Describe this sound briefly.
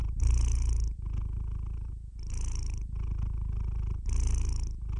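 Calico cat purring while asleep.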